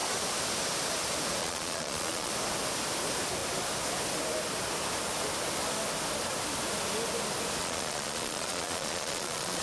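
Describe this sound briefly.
Water of the Trevi Fountain's cascades pouring over the travertine rocks into the basin: a steady, even rush of falling water.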